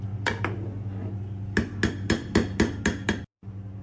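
Metal spoon knocked against the rim of a nonstick cooking pot: two knocks, then a quick run of about seven sharp taps, roughly four a second. A steady low hum runs underneath.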